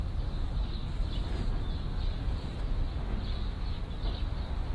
林投村, Huxi Township - In the woods
In the woods, Sound of the waves